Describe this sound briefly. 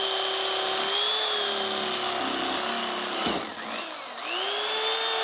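Electric carving knife running as it slices through a cooked beef roast: a steady motor whine that sags in pitch and recovers several times.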